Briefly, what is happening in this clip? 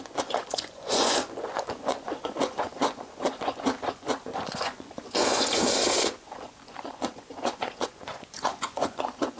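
A person eating spicy stir-fried instant noodles into a close lapel mic: several loud noodle slurps, with wet chewing and mouth clicks in between.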